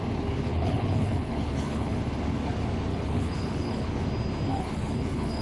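NABI 40-SFW transit bus running steadily: its Cummins ISL9 diesel engine and ZF Ecolife six-speed automatic drivetrain give a low, even rumble, with a faint high whine coming in about three and a half seconds in.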